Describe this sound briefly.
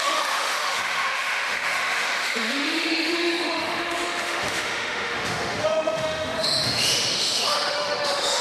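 Indoor basketball game: the ball bouncing on a wooden gym floor and players' voices calling out, echoing in a large hall.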